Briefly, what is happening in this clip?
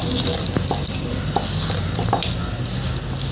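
A hand mixing thick, wet chilli-masala marinade paste in a stainless steel bowl: a steady fine wet crackle with scattered small clicks.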